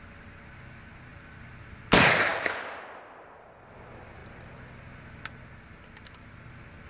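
A single gunshot from an 1863 New Model Sharps cavalry carbine reproduction in .45-70, a sharp report a little over one and a half seconds in that rings off and fades over about a second. A few light metallic clicks follow as the carbine's breech is worked, the sharpest a couple of seconds after the shot.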